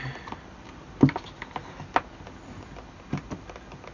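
A few small clicks and light knocks of hands handling plastic-cased sealed lead-acid batteries while pushing a spade connector onto a battery terminal. The sharpest click comes about a second in.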